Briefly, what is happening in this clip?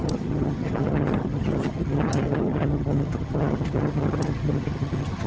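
Strong wind buffeting the microphone: a steady, loud rumble, with scattered short clicks through it.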